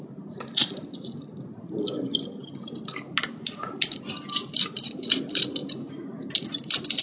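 Handling noise of a plastic 8-pin timer-relay socket base and a wire being worked into its screw terminal: one sharp click about half a second in, then a run of small irregular clicks and taps from about three seconds in.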